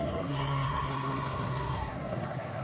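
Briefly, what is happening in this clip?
Redcat Gen8 RC rock crawler's electric motor and geartrain whining as it climbs over rock and gravel.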